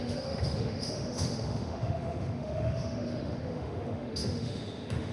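A basketball bounced repeatedly on a hardwood gym floor as a player dribbles, with short high sneaker squeaks from players moving on the court.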